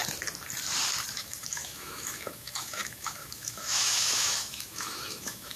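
Dog gnawing and chewing a strip of oven-baked liver: faint scattered clicks and crunches, with a brief louder rush of noise about three and a half seconds in.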